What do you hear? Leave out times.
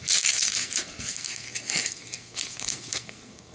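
Intermittent rustling and crinkling of trading cards and a clear plastic card sleeve being handled, with small clicks and taps, in short irregular bursts.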